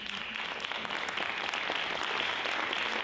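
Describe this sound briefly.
Audience applauding.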